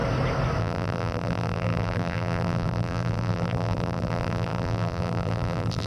桃米里, Puli Township, Nantou County - Birds singing
In the stream, Traffic Sound, Birds singing
Zoom H2n MS+XY